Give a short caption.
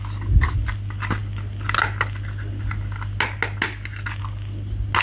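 Clicks and knocks of hard plastic being handled around a toy sewing machine's battery compartment.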